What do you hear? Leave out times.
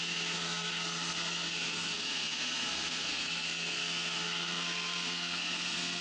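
Ultralight trike's engine and pusher propeller running at a steady cruise drone in flight, with a steady rush of wind over the microphone.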